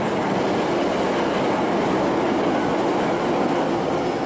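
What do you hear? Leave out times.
A Hankyu commuter train rolls past a level crossing.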